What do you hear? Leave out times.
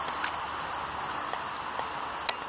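A white wolf lapping lake water at the shore.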